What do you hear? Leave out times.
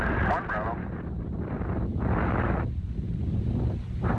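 Saturn V rocket's first-stage engines at the Apollo 11 liftoff: a loud, steady rumble heard through a narrow, radio-like archival broadcast recording.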